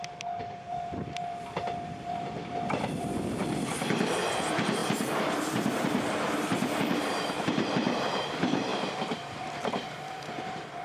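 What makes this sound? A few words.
train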